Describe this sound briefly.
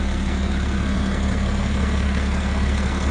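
Car engine started by push button.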